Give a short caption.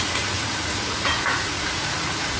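Sliced tempeh deep-frying in hot oil in a wok: a steady sizzle full of small crackling pops, with a few louder clicks.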